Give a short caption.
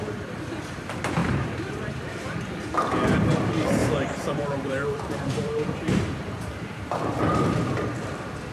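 Bowling alley noise.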